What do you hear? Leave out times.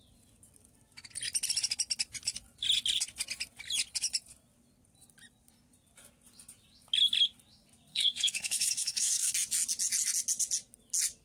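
Budgerigars chattering in loud raspy warbling bursts, with short sharp chirps in between.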